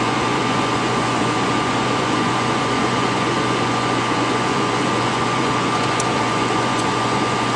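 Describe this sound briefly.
Steady fan-like hum and hiss, even in level throughout, with a constant whine running through it.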